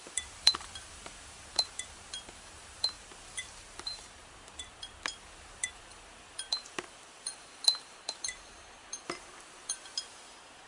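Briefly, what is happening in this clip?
Water dripping from a leaking roof into a plate, a cup and a bowl: faint, irregular plinks, each drop ringing briefly at its own pitch.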